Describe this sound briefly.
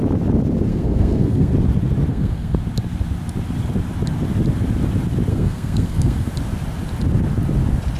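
Strong thunderstorm wind gusting across the microphone.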